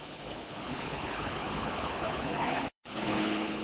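Low background rumble, like traffic passing outside, that swells about a second in, with faint voices in the background; it breaks off abruptly just before three seconds and resumes as a steadier hum.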